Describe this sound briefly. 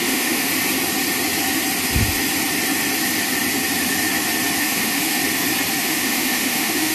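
Electric horizontal band sawmill running steadily, its band blade sawing lengthwise through a log on the rail carriage, a constant hum under a high hiss.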